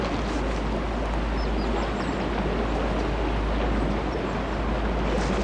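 Steady rush of river water with faint bird chirps. A few footsteps on stones near the end.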